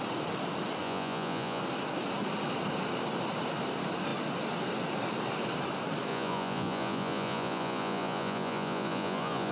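Ocean surf breaking on coastal rocks, a steady rushing wash, with wind buffeting the microphone. A short louder burst comes near the end.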